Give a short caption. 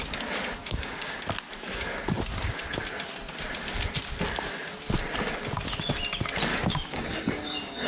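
Footsteps on a rocky dirt trail as a mountain bike is pushed uphill on foot, with irregular knocks and crunches from shoes and tyres on stones.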